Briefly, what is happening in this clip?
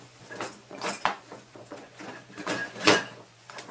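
Clear plastic bag of Christmas baubles crinkling and rattling as a cat paws and pushes it, with many sharp clicks of the baubles knocking together.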